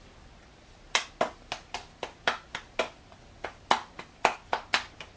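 Hands patting a ball of tortilla dough flat between the palms, a quick, even run of slaps about four a second, starting about half a second in.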